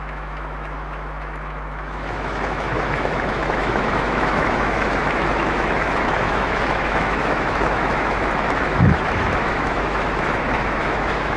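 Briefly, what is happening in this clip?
Audience applauding in a large hall.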